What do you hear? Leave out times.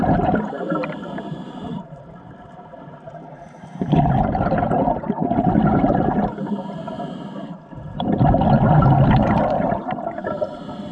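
Scuba diver breathing through a regulator underwater.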